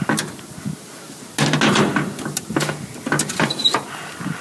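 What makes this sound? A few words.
footsteps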